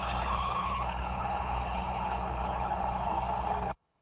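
Radio-controlled MAN truck's engine sound running with a reversing alarm beeping as it backs up. The sound cuts off abruptly shortly before the end.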